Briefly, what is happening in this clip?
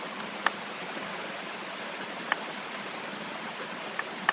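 Stream rushing steadily over rocks.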